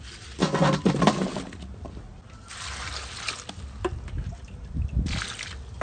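Water sloshing and trickling in a stainless steel bowl as cut plant stalks are handled in it. It comes in uneven bursts, the loudest about a second in.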